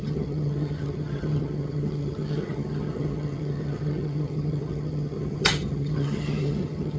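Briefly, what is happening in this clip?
Copper-tipped pressure flaker pressing flakes off the edge of a raw flint point.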